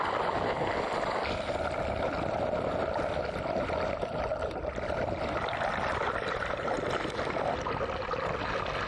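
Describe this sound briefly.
Boat motor running steadily under rushing water noise.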